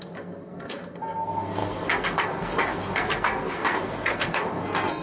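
Tumble dryer running with its top off: the drum motor hums from about a second in, and the turning drum scrapes and clicks over and over against a straightened sheet-metal panel that is still touching it. A short beep near the end.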